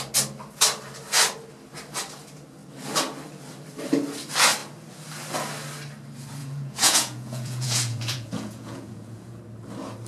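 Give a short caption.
Footsteps scuffing and crunching on grit and debris on a concrete bunker floor, an irregular run of short scrapes, over a low steady hum. The small concrete room gives them a close, boxy sound.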